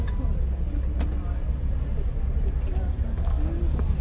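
Indistinct voices of people talking in the background, with a few sharp clicks, one about a second in and another near the end.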